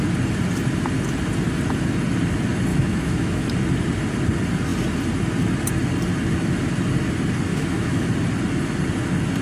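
Steady low rumble of a car running, heard inside the cabin, with a few faint clicks over it.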